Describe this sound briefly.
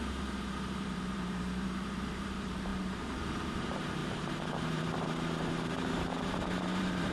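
Nissan GQ Patrol's turbocharged TD42 4.2-litre straight-six diesel running at low revs as the short-wheelbase 4x4 crawls over a rough dirt track, its note rising and falling gently.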